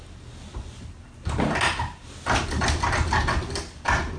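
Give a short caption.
Footsteps crunching over grit and debris on a bare floor. A few separate clicks and knocks come first.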